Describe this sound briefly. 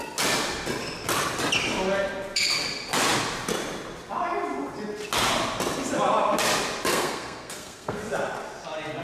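Badminton rally.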